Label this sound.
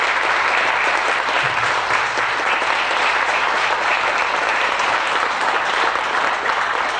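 applause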